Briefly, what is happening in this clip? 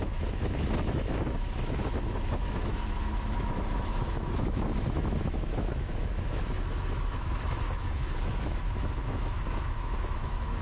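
Lotus sports car's engine, tyres and wind heard from inside the cabin at track speed, a steady loud mix of engine and road noise as the car runs from about 100 mph down to about 65 mph.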